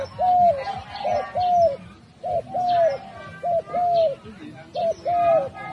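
A gamebird calling: five two-note phrases, each a short note followed by a longer arched one, repeated about every second and a quarter.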